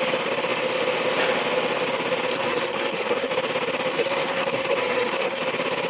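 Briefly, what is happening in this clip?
Common-rail injector test bench running steadily: an even mechanical hum with a constant low tone and a constant high whine.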